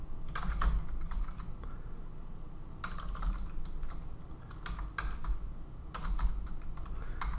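Typing on a computer keyboard in about five short bursts of keystrokes, each burst with a low thud underneath.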